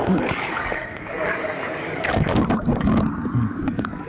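Muffled, loud water noise picked up by a camera's microphone held under water in a swimming pool: sloshing and bubbling as swimmers move, with a cluster of sharp knocks about two seconds in.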